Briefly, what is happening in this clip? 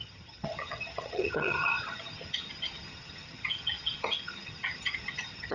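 Steady high chirring and evenly repeating chirps of night insects, with scattered small clicks and a few sharp knocks and clinks.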